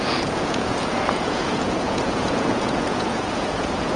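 Dog sled pulled by an eight-dog team over a soft snow trail: a steady hiss of the runners and the dogs' paws in the snow.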